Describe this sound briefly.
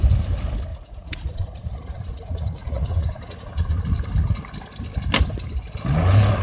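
Outboard motor of a small skiff idling.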